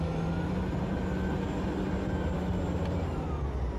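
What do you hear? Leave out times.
Wheel loader's diesel engine working under load, its pitch rising and falling as the machine revs while the bucket pushes into a pile.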